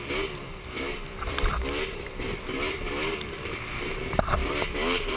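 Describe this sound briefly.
Polaris Scrambler 400 two-stroke ATV engine heard up close, revving up and falling back over and over as the quad is ridden hard, with occasional sharp knocks from the rough ground.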